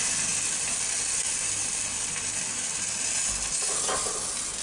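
Hot bacon-wrapped meatballs and their dripping fat sizzling on the still-hot wire grate of an electric table grill as they are lifted off with metal tongs, with a few light clicks. The sizzle sets in sharply and fades towards the end.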